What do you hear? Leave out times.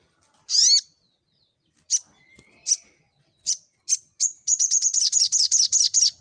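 Caged male sunbird (sogok ontong) singing.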